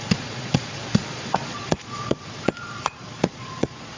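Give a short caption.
Heavy stone pestle pounding cloves and cinnamon bark in a stone mortar.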